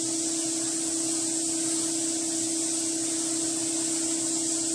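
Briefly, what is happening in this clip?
Compressed-air spray gun hissing as it sprays epoxy primer onto a car hood, in three trigger pulls.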